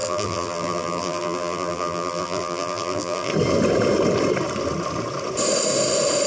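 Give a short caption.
A scuba diver breathing through a regulator underwater.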